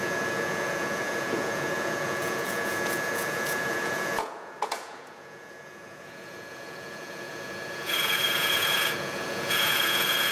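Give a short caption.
Milling machine spindle running as a counterbore cuts into thick plastic, a steady machine whine with the chip-cutting noise rising and falling over several stretches.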